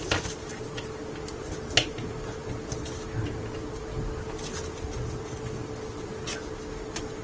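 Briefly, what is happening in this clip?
A sheet of origami paper, about 20 cm square, being folded and creased by hand: scattered crisp crackles and ticks.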